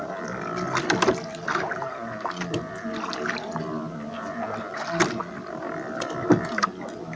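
A steady motor hum on a small wooden fishing boat, with scattered sharp knocks and clicks, the loudest about one, five and six seconds in.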